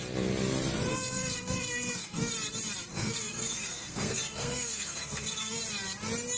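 Handheld electric planer running and shaving a wooden board, a hissing cut over the motor's whine, its pitch wavering up and down as it is pushed along the wood.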